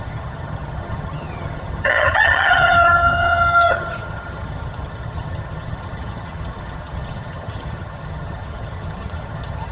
Les coqs se répondent dans les poulaillers du coin. Au pieds de la colline de Tresserve.
France métropolitaine, France, 27 August 2022